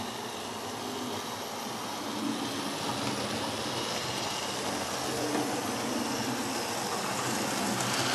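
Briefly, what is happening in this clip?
Model HST (InterCity 125) train running round the layout's track, its motor and wheels on the rails making a steady running sound.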